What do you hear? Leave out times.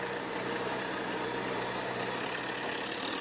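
Tractor engine running steadily, driving a Falke vertical feed mixer wagon whose auger churns hay and feed in the tub. There is a light click or knock here and there.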